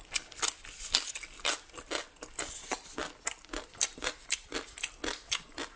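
Close-miked chewing of spicy ring sausage: a steady run of short wet mouth clicks, about three to four a second.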